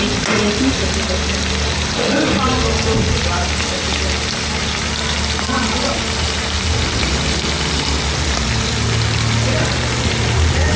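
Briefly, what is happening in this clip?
Shrimp and garlic sizzling steadily in melted butter in a frying pan, stirred with a spatula.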